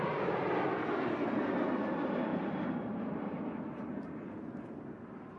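Southwest Airlines Boeing 737's jet engines at takeoff thrust as it climbs out overhead: a loud, steady rushing noise whose pitch falls as the plane passes, then slowly fades as it pulls away.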